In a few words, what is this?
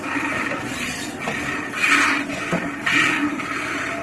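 milk stream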